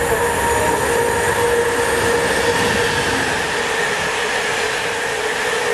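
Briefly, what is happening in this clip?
Intermodal container freight train passing at speed.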